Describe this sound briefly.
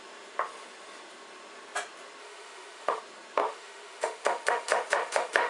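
Chinese cleaver mincing garlic on a wooden chopping board.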